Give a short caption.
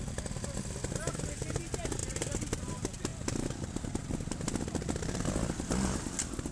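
Trials motorcycle engine running steadily, a fast even firing beat over a low rumble.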